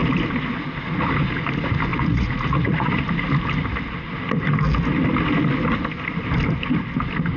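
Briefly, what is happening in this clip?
Wind buffeting the microphone and water rushing and splashing along the hull of a Musto Performance Skiff sailing fast in gusty wind.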